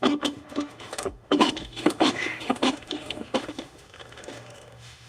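Hand-operated fluid pump being worked to push gear oil into the front differential, with irregular squishing and clicking strokes, as the diff is nearly full. The strokes stop about three and a half seconds in.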